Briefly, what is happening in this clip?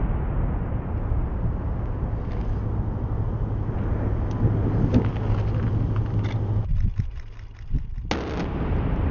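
Mine-clearing line charge (MICLIC) detonation: the long, low rolling rumble of the blast.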